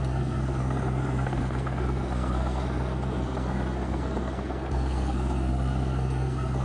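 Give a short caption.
Crawler bulldozer's diesel engine running steadily under load while pushing earth, a deep, even drone.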